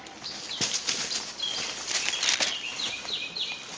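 A songbird giving a quick run of short down-slurred whistled notes in the second half, over irregular rustling and crackling.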